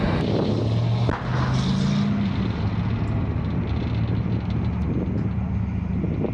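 Puma tracked infantry fighting vehicle driving across sand, its diesel engine running with a steady low drone.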